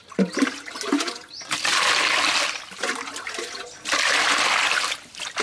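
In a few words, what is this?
water splashing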